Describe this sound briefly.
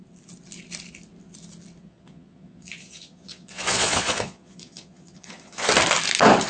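Thin plastic bags crinkling and rustling as they are handled and opened.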